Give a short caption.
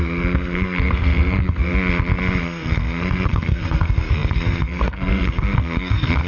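Off-road motorcycle engine running while riding.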